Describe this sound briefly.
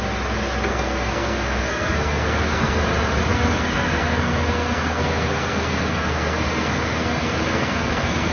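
Diesel engine of heavy earthmoving machinery running under load, a steady low drone.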